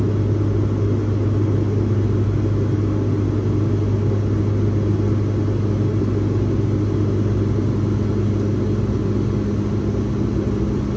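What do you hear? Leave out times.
Cabin drone of a Bombardier Dash 8 Q400 turboprop in its climb, from its two Pratt & Whitney Canada PW150A engines and six-blade propellers: a steady low hum with a strong deep tone.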